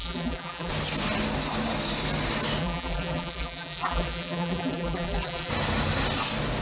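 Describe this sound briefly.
Pencil lead scratching on drawing paper in short, irregular strokes while curves and lines are sketched.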